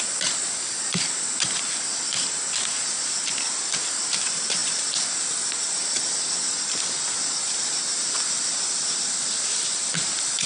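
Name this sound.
digging tool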